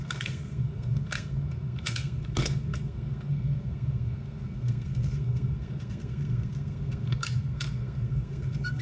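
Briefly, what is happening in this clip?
Scattered clicks, scrapes and small knocks of hand tools being handled: a steel C-clamp screwed around a small plastic XT90 connector, and a soldering gun and solder spool picked up and set down. A steady low hum runs underneath.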